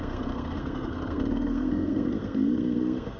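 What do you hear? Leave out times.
Dirt bike engine running under way.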